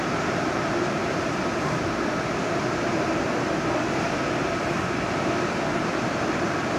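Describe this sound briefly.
EFI VUTEk HS100 Pro UV LED inkjet printer running while printing a vinyl banner: a steady mechanical whir and hiss with no breaks.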